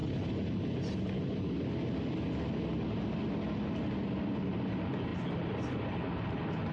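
Steady road and engine noise of a vehicle driving at speed, heard from inside the cab.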